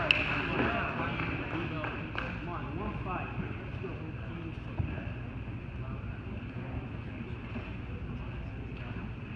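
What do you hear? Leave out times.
Indistinct voices murmuring over steady background noise in a large sports hall, with a few sharp knocks.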